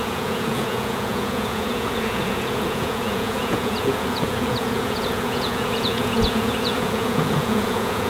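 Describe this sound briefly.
Steady, dense buzzing of a mass of honey bees in flight around opened bee packages, as package bees are installed into hives.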